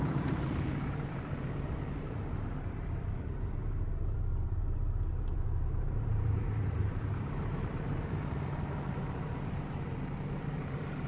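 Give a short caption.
A 2015 Isuzu NRR's four-cylinder turbodiesel engine running steadily at idle.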